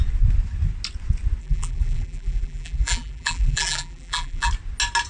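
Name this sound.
spoon and plate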